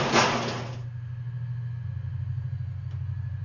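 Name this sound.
elevator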